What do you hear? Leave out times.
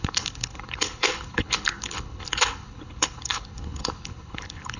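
Cotton candy machine running: a low motor hum under irregular sharp crackling clicks as sugar heats in the spinning head.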